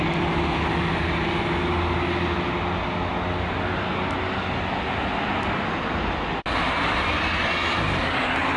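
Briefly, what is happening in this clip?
Cars accelerating past on a dual carriageway over a bed of tyre and traffic noise.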